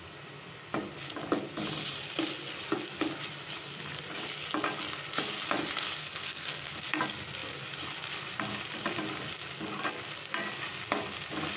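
Onions and ginger-garlic paste frying in oil in a stainless steel kadai, sizzling steadily, while a metal spoon stirs them, clicking and scraping against the pan from about half a second in.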